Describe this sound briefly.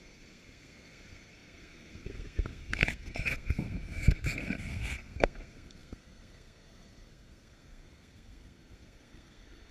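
Surf breaking and washing up a pebble beach as a steady rush of water.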